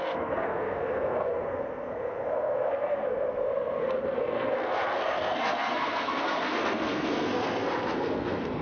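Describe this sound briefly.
Dassault Mirage 2000's SNECMA M53 jet engine running loud through a display manoeuvre: a continuous jet roar over a steady drone.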